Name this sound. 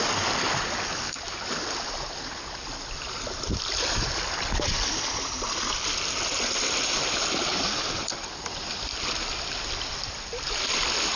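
waves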